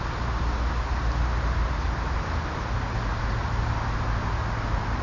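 Wind buffeting the microphone as a steady low rumble, over the rush of flowing river water.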